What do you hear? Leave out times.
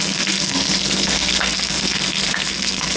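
Coated crappie pieces deep-frying in hot oil in a cast iron skillet: a steady sizzle with dense crackling.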